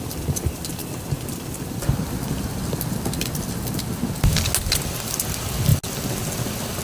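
Wood campfire crackling, with scattered sharp pops, the loudest a snap about four seconds in, over a low steady rumble.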